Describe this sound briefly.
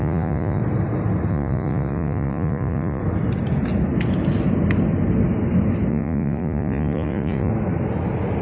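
Steady road noise heard inside a moving car's cabin: a continuous low rumble of tyres and engine at highway speed.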